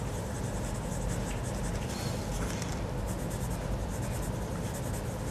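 Prismacolor soft-core coloured pencil (1031 Henna) scratching steadily on paper in many short strokes as the dark brick colour is laid in.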